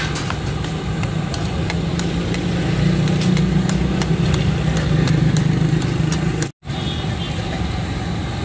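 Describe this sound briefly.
Steady low hum of idling engines and street traffic, with a metal ladle clinking and scraping against a large iron tawa as chicken is stirred.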